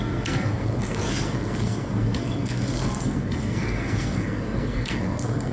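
Fingers mixing rice and curry by hand on a stainless-steel plate: soft wet squishing with a few sharp clicks, over a steady low hum.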